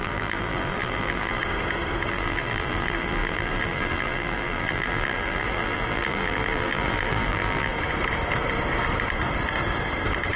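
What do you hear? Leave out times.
Yamaha DragStar Classic V-twin motorcycle on the move at a steady pace: an even engine and road noise with frequent sharp ticks scattered through it.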